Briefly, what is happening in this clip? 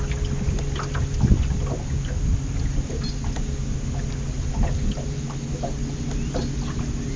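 Water lapping and ticking against the hull of a bass boat, with many small irregular splashes and clicks over a steady low hum.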